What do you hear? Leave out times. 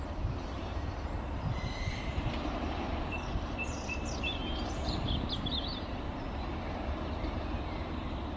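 Low, steady rumble of a Class 37 diesel locomotive's English Electric V12 engine as it approaches slowly. Birds chirp and trill over it at intervals.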